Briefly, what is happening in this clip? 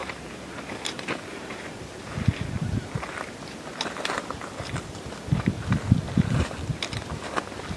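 Footsteps on a loose rocky trail: boots crunching and clicking irregularly on gravel and scree.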